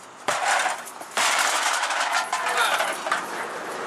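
A sharp knock, then a loud clattering rattle of hard objects that lasts about two seconds before dying down.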